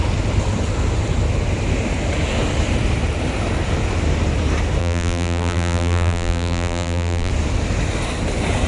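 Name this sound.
ocean waves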